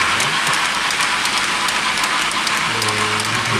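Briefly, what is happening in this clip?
Model freight train running on a layout behind a model steam locomotive: frequent light clicks of the wagons' wheels over rail joints over a steady rolling rush, with faint voices in the background.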